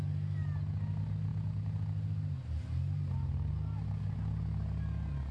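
Demolition derby car engine running hard under load, its pitch dropping and picking up again twice, about two and a half seconds in and near the end.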